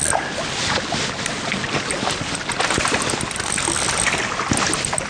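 Water splashing and sloshing as a hooked trout struggles at the surface at the edge of the bank, with scattered faint clicks and one sharper knock about three seconds in.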